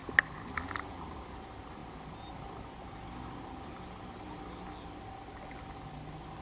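A few sharp clicks from a baitcasting reel being handled, about half a second and half a second in, over a steady low outdoor rumble.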